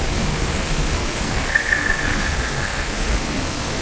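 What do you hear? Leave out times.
Black woodpecker calling: a few short, high single notes spaced far apart.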